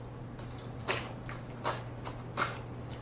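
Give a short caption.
Close-miked eating of spaghetti.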